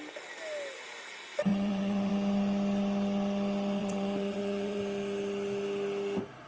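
Stepper motors of an FLSun V400 delta 3D printer whining at one steady pitch as they drive the printhead during bed mesh calibration. The whine starts about one and a half seconds in and cuts off shortly before the end.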